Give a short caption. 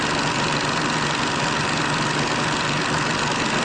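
A steady, unchanging mechanical drone with hiss, holding the same level throughout.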